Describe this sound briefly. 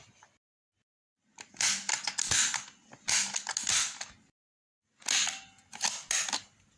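A plastic multi-function pencil box being worked by hand: its push buttons, spring-loaded pop-out compartments and lid click and snap in short bursts of rapid, sharp clicks, with brief pauses between them.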